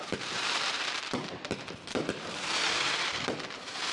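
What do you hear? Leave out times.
Pyro-Art Vidar 12-shot 25 mm firework cake firing.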